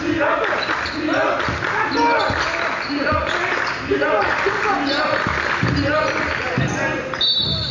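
Basketball dribbled on a hardwood gym floor, with players' and spectators' voices echoing in the gym. Near the end the voices swell into shouting.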